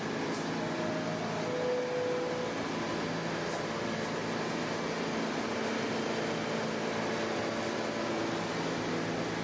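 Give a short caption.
R68 subway train pulling out of the station and rolling past along the platform: a steady rumble of wheels on rails, with several held tones over it.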